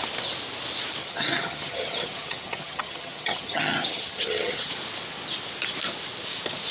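Green bamboo poles knocking and rattling against each other as a bamboo grill rack is handled and fitted together, with several sharp clicks and short clatters. A steady high insect drone runs underneath.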